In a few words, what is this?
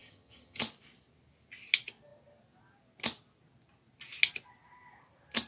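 hand tool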